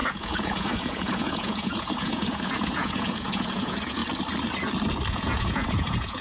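Water pouring from a pipe into a small, shallow duck pond with a steady splash, while ducks and geese give a few short quacks and honks.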